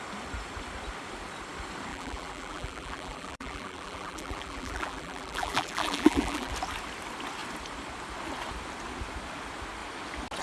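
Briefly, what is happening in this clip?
Steady rushing of a flowing river.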